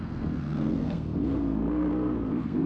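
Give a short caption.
Yamaha YZ250F's 250 cc four-stroke single-cylinder engine heard from on the bike, revving up and dropping back over and over as the rider opens and closes the throttle and shifts through the corners and straights of a motocross track.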